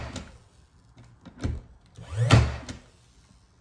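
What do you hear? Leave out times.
Porter-Cable 20V cordless brad nailer being loaded and handled, along with the wooden frame on the table: a scattering of separate sharp clacks and thunks with quiet gaps between them.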